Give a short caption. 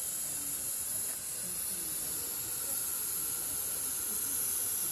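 Steady hiss of steam from a 5-inch gauge live-steam miniature locomotive, a model of the Hunslet quarry engine Alice, with no changes or chuffs.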